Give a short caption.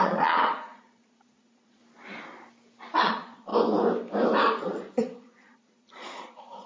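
Basset Hound puppy barking at play: three loud barks in quick succession, a pause.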